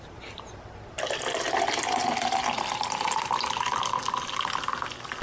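Hot coffee poured from a carafe into a stainless steel tumbler, a steady splashing pour whose pitch rises as the tumbler fills. It starts about a second in and stops abruptly near the end.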